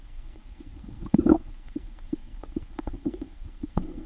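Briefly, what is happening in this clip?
Muffled underwater sound picked up through a waterproof camera housing: low rumbling water movement scattered with many small clicks and knocks.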